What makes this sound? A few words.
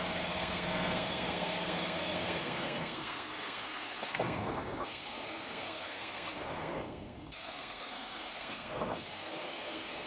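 spray gun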